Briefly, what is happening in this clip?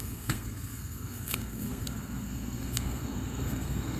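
A few sharp clicks as gloved hands handle and trim lemongrass stalks.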